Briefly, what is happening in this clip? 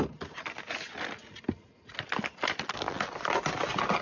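Parts packaging and old rubber fuel line being handled on a cardboard-covered workbench: irregular bouts of rustling, tearing and scraping with sharp clicks, separated by short quiet gaps.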